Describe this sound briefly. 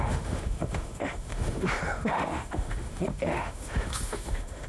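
Scuffle with a live white-tailed buck on grass: hooves and feet thump and scrape irregularly as men wrestle the deer by its antlers and legs, with short grunts among the thumps.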